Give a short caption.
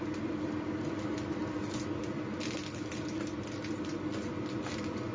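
Kitchen extractor fan humming steadily over the stove, with a few short clunks of cookware against the pan.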